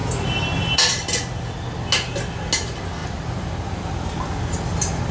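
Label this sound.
kitchen utensils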